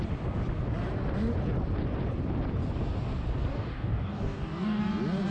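Yamaha dirt bike engines racing, the onboard engine running under heavy wind noise on the microphone. About four and a half seconds in, clearer engine notes climb and drop in pitch as the bikes rev and shift through gears.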